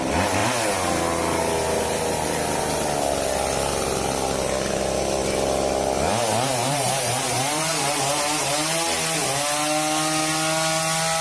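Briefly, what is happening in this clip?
A two-stroke chainsaw running at high revs while cutting through the limbs of a fallen tree, its engine pitch dipping and recovering as the chain loads in the wood.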